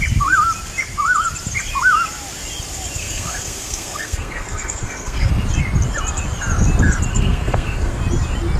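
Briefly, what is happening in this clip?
Forest birds chirping and calling in quick, short notes.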